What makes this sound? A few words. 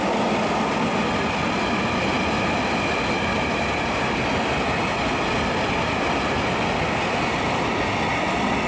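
freight train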